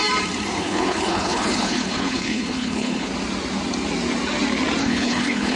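Street traffic: small motorcycle and tricycle engines running past, with a heavier vehicle's engine getting louder in the second half.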